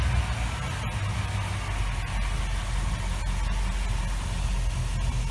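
Mercury MerCruiser 6.2-liter V8 inboard marine engine idling steadily just after being started.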